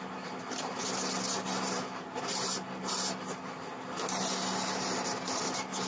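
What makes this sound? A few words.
marker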